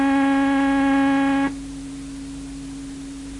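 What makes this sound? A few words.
electric instrument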